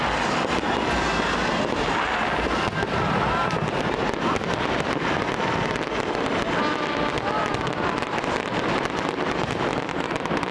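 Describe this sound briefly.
Fireworks display bursting overhead in rapid, continuous succession: a dense run of bangs and crackles with no break.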